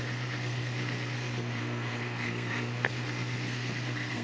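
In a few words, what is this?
recording noise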